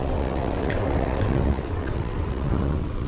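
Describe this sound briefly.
Wind buffeting the microphone over the wash of surf: a steady low rush with a few faint ticks.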